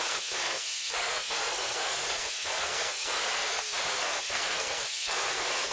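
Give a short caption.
Large angle grinder with an abrasive disc cutting into square steel tubing: a loud, steady hissing grind of disc on steel.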